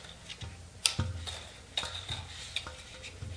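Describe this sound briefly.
Parrot Anafi drone's folding plastic arms being swung open by hand: about six sharp clicks and snaps with light handling knocks as the arms swing out and seat.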